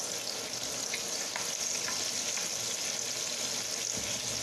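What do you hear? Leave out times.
Flour-coated chicken pieces shallow-frying in hot oil in a pan: a steady sizzle.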